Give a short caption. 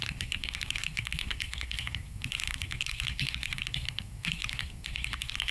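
Continuous typing on a Matrix Labs 8XV 2.0 Additional mechanical keyboard with a full polycarbonate plate, lubed Butter Brown switches and GMK Oblivion keycaps: a dense stream of keystroke clacks with a few brief pauses.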